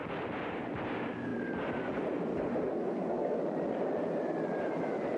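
Battle noise laid under the pictures: a dense, continuous rumble of war sound with no separate shots standing out, and faint high whistles that slowly fall in pitch, twice.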